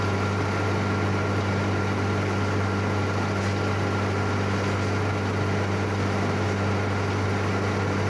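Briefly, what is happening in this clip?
Thyristor-based medium-frequency induction melting furnace running under power.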